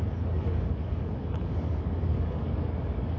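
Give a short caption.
Steady running noise inside a Nozomi Shinkansen carriage at speed: a deep, even rumble from the wheels and the air around the train, with a few faint ticks.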